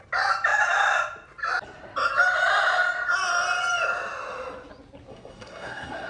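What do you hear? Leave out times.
Several roosters crowing one after another.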